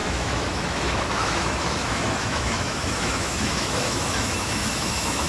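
Norfolk Southern freight train's boxcars rolling past close by: a steady rumble and clatter of steel wheels on the rails. A thin, high wheel squeal comes in near the end.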